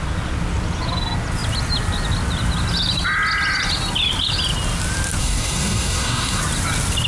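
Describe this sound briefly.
Forest birds chirping in short, scattered calls.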